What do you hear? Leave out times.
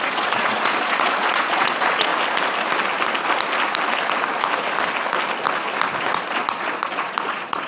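Audience applauding.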